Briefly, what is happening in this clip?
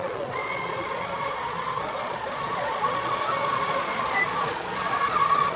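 Several radio-controlled electric racing monohull boats running flat out across the water. Their motors and propellers make a steady high whine that wavers and bends in pitch as the boats pass and turn.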